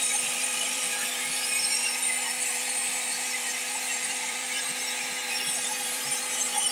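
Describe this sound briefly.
A small electric machine running steadily: a constant hum under an even whirring hiss, with no change throughout.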